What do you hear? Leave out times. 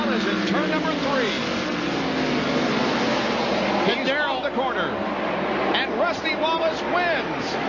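Engines of a field of NASCAR Cup stock cars (pushrod V8s) racing, many engine notes overlapping, their pitch repeatedly rising and falling as the cars lift off and accelerate through the corners and pass by.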